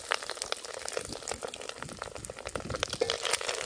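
Wooden spatula stirring and scraping egg-coated fish and cabbage in a metal pot over a wood fire, with wet bubbling and a dense run of irregular crackles and clicks from the cooking food.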